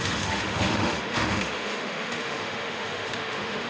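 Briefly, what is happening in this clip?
Bioenzyme liquid pouring in a thin stream from a plastic bottle into the narrow neck of a plastic jug.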